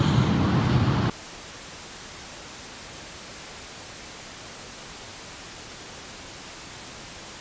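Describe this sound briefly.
Traffic on rain-soaked streets, tyres hissing on wet pavement.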